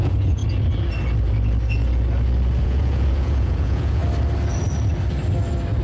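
Loud, steady low rumble of engine and road noise heard from inside a bus driving along a town street.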